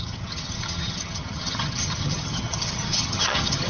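A ring of keys clipped to a belt jangling with each walking step, light metallic jingles that grow busier in the second half, with one sharper clink about three and a half seconds in.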